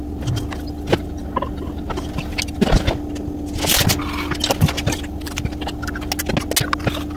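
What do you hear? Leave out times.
Scattered light clicks and taps from handling painting tools at a table, such as a fine brush against the plastic rotary dial and paint bottles set down, over a faint steady hum.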